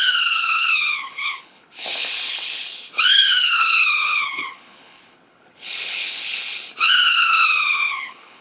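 A squeaky Christmas pudding toy squeezed three times: each time a rush of air is followed by a long squeaky whistle that slides down in pitch.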